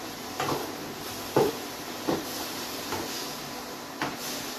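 Wooden spatula scraping and knocking against a kadhai while stirring grated beetroot, about six strokes roughly a second apart, over a faint steady hiss.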